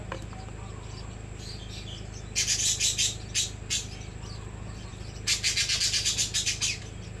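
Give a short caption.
Yellow lovebirds making scattered short high chirps.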